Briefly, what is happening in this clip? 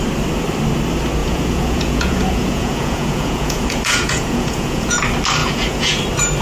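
Several sharp plastic clicks as wiring-harness connectors are handled and pushed into the sockets on the back of a car navigation head unit.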